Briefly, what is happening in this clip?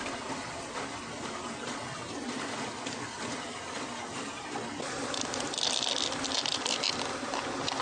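River water running steadily.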